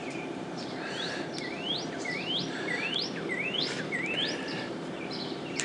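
A songbird singing a run of about six quick rising chirps, a little over half a second apart, over steady outdoor background noise. A single sharp click comes near the end.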